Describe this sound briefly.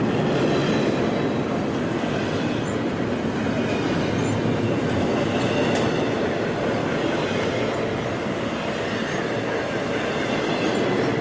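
Double-stack intermodal freight cars rolling past at speed.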